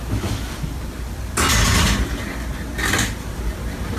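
A cat's claws and paws scraping and rustling on the cloth-covered back of a futon as it climbs and walks along it: a louder scuffle just before the middle and a shorter, fainter one about three seconds in.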